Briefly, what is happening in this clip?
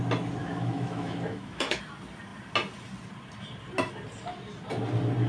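Wooden spatula knocking and scraping against a metal wok as vegetables are stir-fried, in irregular sharp clacks.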